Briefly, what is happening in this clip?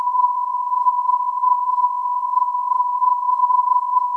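Continuous, steady 1 kHz sine-wave test tone: the line-up reference tone that goes with a colour-bar test card.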